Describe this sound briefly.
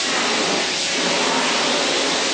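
Harbor Freight paint spray gun hissing as it sprays, fed at around 60–65 psi.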